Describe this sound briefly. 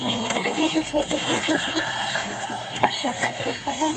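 Young lavender Cochin chickens clucking and peeping as they feed, with low clucks and higher rising peeps scattered through, and short clicks of beaks pecking at feed in a bowl.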